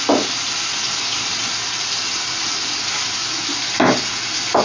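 Bathroom tap running into the sink with a steady hiss. Two sharp knocks come about four seconds in, close together, the first the louder.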